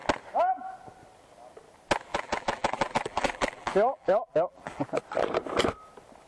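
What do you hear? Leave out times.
Airsoft Glock pistol firing quick strings of shots.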